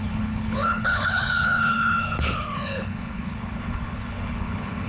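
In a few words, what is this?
rooster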